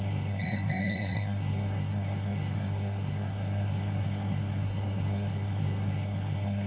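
A multimeter's continuity beeper gives two short high beeps in quick succession about half a second in, as the probes across a MOSFET find a short. This marks that MOSFET on the damaged ESC motor phase as dead. Under it is a steady low hum.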